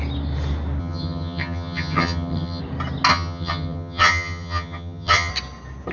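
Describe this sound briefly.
Sharp metallic clicks and scraping as a Nissan X-Trail's rear drum-in-disc brake rotor is turned by hand and a screwdriver through its adjuster hole sets the handbrake shoes.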